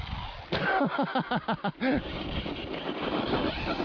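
A 1/10-scale electric RC truggy coming down nose-first from a jump with a sharp thump a little under a second in, followed by a burst of laughter. After that comes a steady hiss of the truck's electric motor and tyres running on dry dirt.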